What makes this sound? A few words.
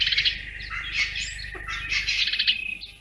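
birds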